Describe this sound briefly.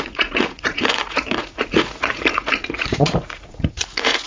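Close-miked biting and chewing of sauce-glazed roasted chicken, with wet, sticky mouth sounds and irregular smacks.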